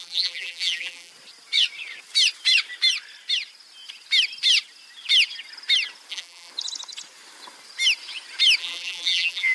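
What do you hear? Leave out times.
Cliff swallows calling.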